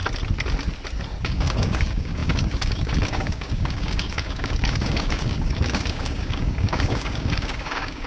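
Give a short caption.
Mountain bike riding fast down a rocky dirt trail: a steady rumble of wind buffeting the helmet-mounted camera's microphone, with frequent sharp clatters and knocks as the bike rattles over rocks and rough ground.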